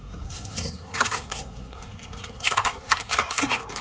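Spark plug wires and multimeter test leads being handled on a workbench: a scattering of light clicks and rattles, busier in the second half.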